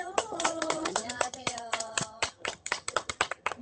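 Several people clapping their hands in quick, uneven applause, thinning out toward the end. Excited voices call out over the first half.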